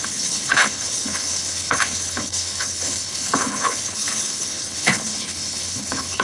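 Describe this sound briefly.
Kitchen knife chopping green onions on a plastic cutting board.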